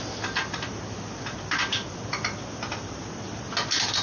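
A few light metallic clicks of rocker arms and valvetrain parts being handled on a big-block V8's cylinder head, then a quicker run of ratchet clicks near the end as the rocker nuts start to be loosened.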